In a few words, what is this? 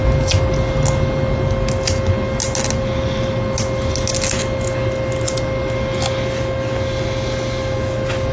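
spudger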